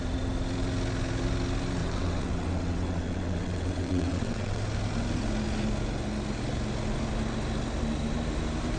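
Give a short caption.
Honda NC 750's parallel-twin engine under way on a mountain climb, its pitch rising and falling as the throttle opens and closes. Heavy wind rumble on the handlebar-mounted microphone.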